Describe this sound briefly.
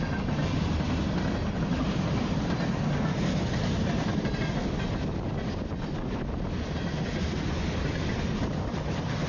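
Freight cars of a long mixed train rolling slowly past close by: a steady noise of steel wheels running on the rails.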